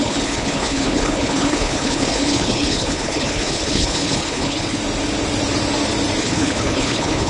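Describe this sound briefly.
Vacuum cleaner running steadily while its floor nozzle is pushed over a concrete floor, sucking up dust and grit: a loud, even rush of air over a steady hum.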